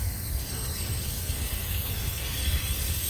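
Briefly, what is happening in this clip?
Double-stack intermodal train's well cars rolling past on steel rails: a steady low rumble with a high hiss over it that keeps up without a break.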